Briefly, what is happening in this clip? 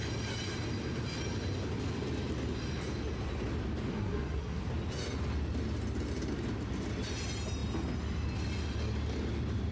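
CSX double-stack intermodal freight train rolling past: a steady rumble of wheels and cars on the rails.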